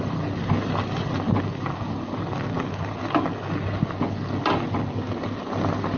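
Water boiling in a Korean ramyeon pot on a gas stove, a steady bubbling hiss with a few sharp clicks, the loudest almost five seconds in.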